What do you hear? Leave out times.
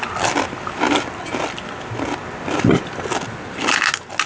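Crunchy bites and chewing of crispy pork chicharon (deep-fried pork rinds), many sharp irregular cracks one after another.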